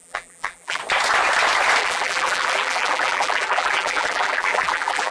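Crowd applauding: a few scattered claps, then dense applause from about a second in that dies away near the end.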